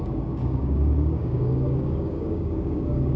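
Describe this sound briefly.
Cummins ISL9 inline-six diesel of a New Flyer Xcelsior XD40 city bus idling steadily.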